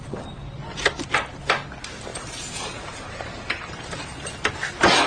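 A few sharp clinks and knocks of tableware, then a louder clattering crash near the end.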